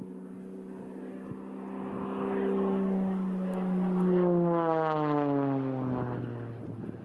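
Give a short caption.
Extra 300L aerobatic plane, its six-cylinder Lycoming engine and propeller droning as it flies overhead.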